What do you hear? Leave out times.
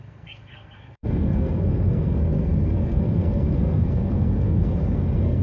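Jet airliner engines at takeoff power heard from inside the cabin beside the wing: a loud, steady, deep rushing noise with a faint steady tone.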